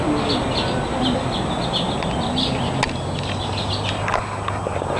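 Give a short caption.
Birds chirping steadily in the background.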